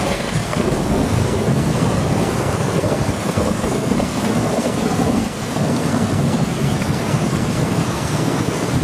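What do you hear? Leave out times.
Heavy rain pouring steadily in a thunderstorm, with a deep rumble of thunder underneath.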